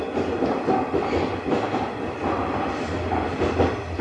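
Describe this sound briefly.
Running sound of a JNR 50-series passenger coach heard on board.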